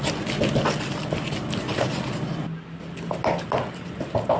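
Hand mixing wet, sticky potato focaccia dough in a stainless steel bowl: faint, soft squelching, with a few sharper clicks in the second half.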